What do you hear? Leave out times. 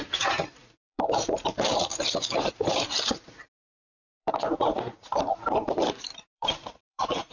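Handling noise from a cardboard trading-card blaster box being opened: flaps scraping and tearing, and foil-wrapped card packs rustling and sliding out in irregular bursts.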